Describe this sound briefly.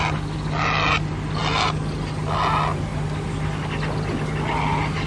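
Steady low drone, like a running engine.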